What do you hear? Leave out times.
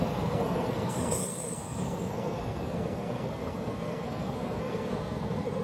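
Taiwan Railway EMU800 electric multiple unit rolling into an underground station with a steady motor hum.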